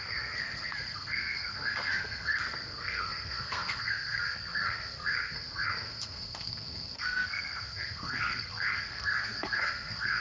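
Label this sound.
birds and insects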